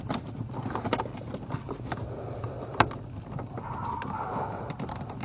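Hands working among the under-dash wiring and plastic connectors: irregular small clicks and rustling, with one sharper click about two and a half seconds in.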